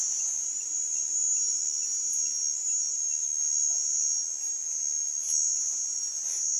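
Steady, unbroken high-pitched chirring of insects, with a single sharp click shortly after the start.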